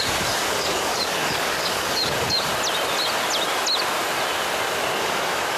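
A small bird calling a short, high, falling note over and over, about three times a second, stopping about three and a half seconds in, over a steady faint outdoor hiss.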